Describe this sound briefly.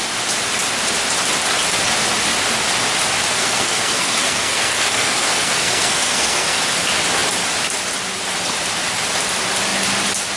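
Heavy rain pouring steadily, a dense even hiss.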